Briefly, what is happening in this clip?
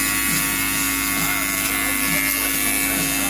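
Electric hair clippers running with a steady, even hum.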